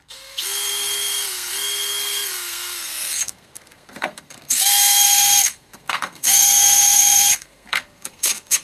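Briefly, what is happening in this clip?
Cordless drill-driver with a socket, spinning bolts out of a two-stroke outboard power head.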